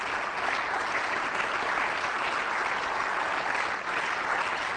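Applause from many people clapping steadily, with no break and no rise or fall.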